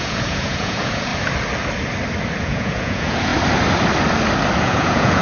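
Ocean surf washing in over a rocky shore: a steady rush of waves that grows a little louder about three seconds in.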